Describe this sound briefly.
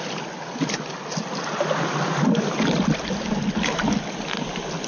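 Shallow seawater sloshing and splashing, swelling louder several times.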